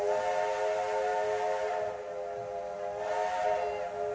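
Steam locomotive's chime whistle blowing one long blast, several notes sounding together as a chord, over a hiss of steam. The whistle eases a little about two seconds in, then swells again near the end.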